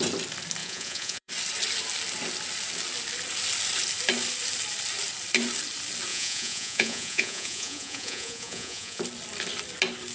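Spice paste frying with a little water in a non-stick kadai: a steady sizzle while a spatula stirs and scrapes it, with a few light taps of the spatula against the pan. This is the bhuna stage, where the masala is fried down. The sound cuts out for an instant about a second in.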